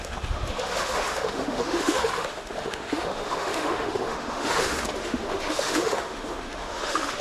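Small river running, a steady rush of water that swells and eases every second or two.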